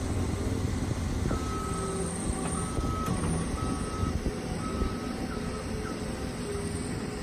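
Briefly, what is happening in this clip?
Caterpillar 242B skid steer's diesel engine running under load as it works back and forth, its backup alarm sounding several runs of slow, evenly spaced beeps while it reverses.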